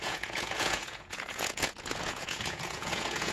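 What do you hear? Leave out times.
A few faint clicks.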